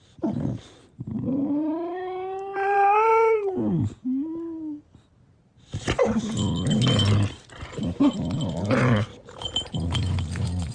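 Boxer dogs vocalizing at each other: a long whining call that rises and then falls, then a short one. From about five and a half seconds in, rough growling mixed with scuffling.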